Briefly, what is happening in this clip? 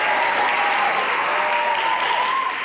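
Audience clapping loudly in a hall, with voices cheering and calling out over the clapping.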